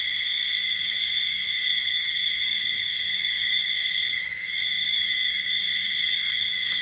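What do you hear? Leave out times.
Steady, high-pitched drone of cicadas, several layered tones at once, each cutting out briefly now and then before starting again.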